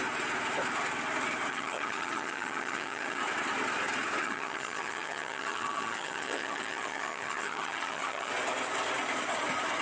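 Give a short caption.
Engine-driven areca nut cracking machine running steadily, its small engine going with the rattle of nuts being cracked as they are fed through.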